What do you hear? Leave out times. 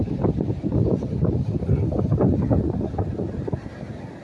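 Wind buffeting the microphone, a low rumble that swells and fades in gusts.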